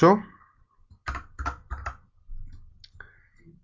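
Computer keyboard and mouse clicking: a handful of short, scattered clicks as a short number is typed into a text box.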